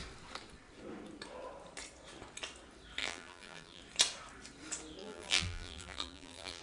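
A person chewing a mouthful of cheese pizza close to the microphone, with scattered wet mouth clicks and smacks. The sharpest click comes about four seconds in.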